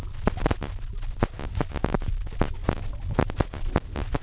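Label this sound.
water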